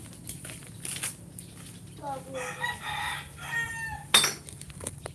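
A rooster crowing in the background: one long call about two seconds in, lasting nearly two seconds. Scattered light clicks, and one sharp knock about four seconds in, which is the loudest moment.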